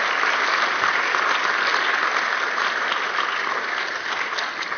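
Audience applauding with steady clapping, dying away near the end.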